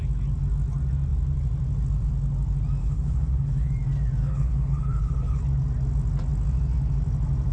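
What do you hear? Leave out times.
A vehicle engine running steadily at idle, a low even rumble, with faint voices in the background.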